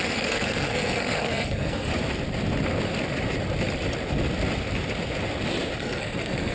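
Steady rushing noise of a wooden dog sled gliding fast over packed snow behind a running dog team.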